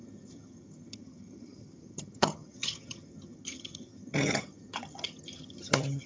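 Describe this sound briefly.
Small handling noises, scattered clicks, crinkles and a couple of heavier knocks, over a steady low hum.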